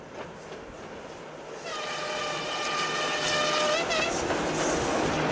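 ChME3 diesel shunting locomotive approaching and passing close with a passenger train, its engine sound swelling as it nears. About one and a half seconds in it sounds its horn, one steady blast a little over two seconds long, and then the wheels clatter over the rail joints as the locomotive and coaches go by.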